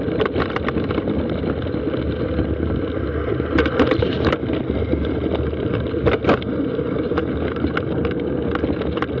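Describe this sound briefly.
Mountain bike rolling downhill over a dry dirt trail, heard from a camera riding on the bike or rider: steady tyre and rolling noise with frequent sharp rattles and clacks as the bike goes over bumps, roots and rocks.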